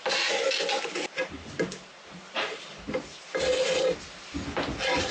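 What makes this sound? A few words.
wood scraping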